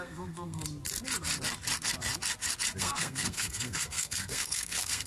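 A small pale stick being ground down on a rough concrete block: fast back-and-forth rasping strokes, about six a second, starting about a second in.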